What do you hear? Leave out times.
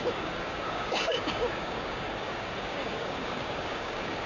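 Steady background hubbub of a crowd in a large hall.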